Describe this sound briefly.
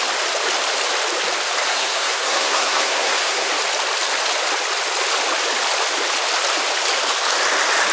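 Fast-flowing muddy river: a steady, even rush of running water.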